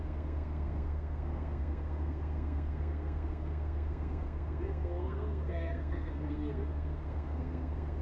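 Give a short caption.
Steady low engine drone heard from inside a moving vehicle, with faint voices talking now and then.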